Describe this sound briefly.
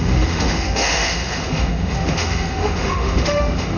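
Caterpillar 320D excavator's six-cylinder diesel engine running under load, heard from inside the cab, with a steady hydraulic whine and irregular clanks and rattles as the bucket digs into the sand face.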